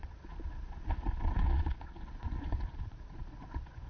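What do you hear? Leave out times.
Underwater sound in a creek, heard through a submerged camera.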